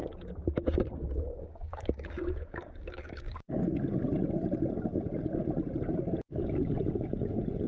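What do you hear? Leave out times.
Muffled underwater water noise picked up through a GoPro's waterproof housing: a steady low rumble and swish.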